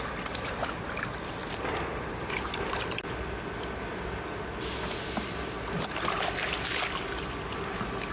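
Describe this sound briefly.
Hands sloshing and splashing in shallow muddy water, groping for and gripping fish, with irregular small splashes and grass rustling.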